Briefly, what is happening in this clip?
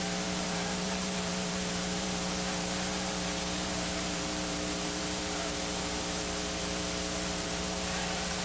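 Steady electrical mains hum over a constant hiss, the noise floor of an old home-video recording; no sound of the game itself stands out.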